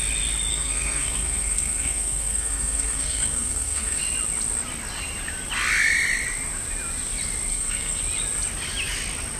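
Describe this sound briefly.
Natural outdoor ambience.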